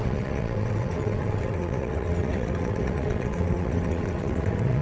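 Engines of armoured vehicles running in a steady drone as they drive past. Near the end a louder, deeper engine hum comes in.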